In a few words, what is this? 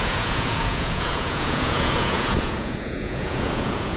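waterfall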